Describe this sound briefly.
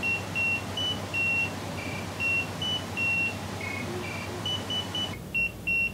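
Pebblebee Finder Bluetooth tracker ringing, buried in a laundry basket of clothes.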